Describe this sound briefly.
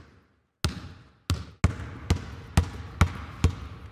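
A basketball being dribbled: a few spaced bounces.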